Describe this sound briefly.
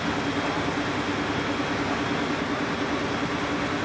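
Claas Jaguar 970 forage harvester's engine running steadily at a standstill, with an even hum, while its rotary maize header folds up for transport.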